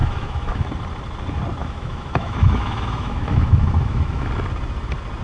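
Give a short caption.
Royal Enfield Himalayan's single-cylinder engine running at low speed on a rough dirt trail, a low uneven rumble with a few sharp knocks as the bike jolts over the ground.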